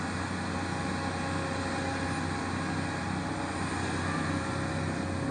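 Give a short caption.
Komatsu PC210 hydraulic excavator's diesel engine running steadily under load while it digs soil.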